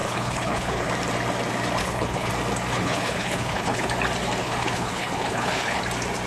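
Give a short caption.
Aquarium filter running: a faint, steady trickle of water over a low, steady hum.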